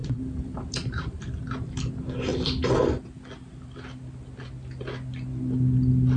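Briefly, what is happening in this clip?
Eating boiled crawfish: shells cracking and snapping as they are peeled, and chewing.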